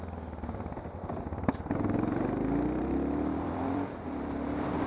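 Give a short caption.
Wind rushing over the microphone and road noise from a moving vehicle.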